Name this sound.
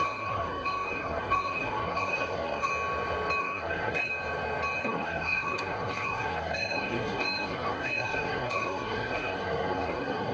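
locomotive bell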